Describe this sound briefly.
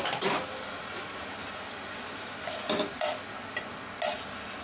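Scallop strings in sauce sizzling in a non-stick frying pan while a wooden utensil stirs and knocks against the pan.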